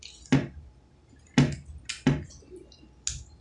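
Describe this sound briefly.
Sharp clicks and taps of a plastic pry tool working on an opened Huawei Nova 3 smartphone, prying at its flex-cable connectors and frame, about seven clicks spaced unevenly.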